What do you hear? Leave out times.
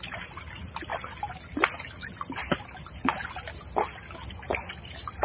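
River water sloshing and trickling as a plastic bucket is dipped and filled in the shallows, with irregular small splashes.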